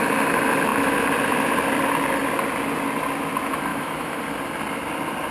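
Standard Modern 1333 gear-head lathe running, its headstock gearing and motor giving a steady mechanical hum that drops a little about three seconds in.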